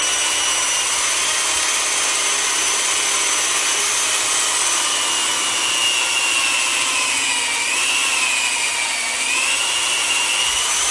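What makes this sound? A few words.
power drill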